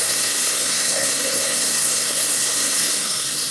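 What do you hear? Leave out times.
Steam hissing steadily from the quarter-scale steam donkey's boiler, the steam blower jetting up the stack to draw the firebox fire.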